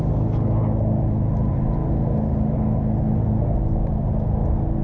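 Tractor engine running steadily under load while mowing a nearby field, a constant low drone whose pitch holds.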